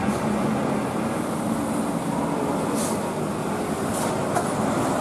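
Diesel engine of a large high-deck tour coach running as it climbs past close by, a steady rumble mixed with road noise, with a couple of short hisses about halfway through.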